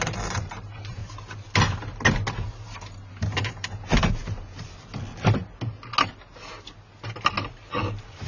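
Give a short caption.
Plastic dashboard trim panel being worked loose and pulled off by hand: irregular clicks, knocks and rattles of trim clips and panels.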